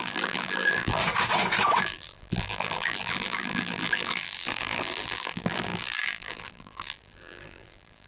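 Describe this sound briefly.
Paper and card being rubbed and handled on a work surface.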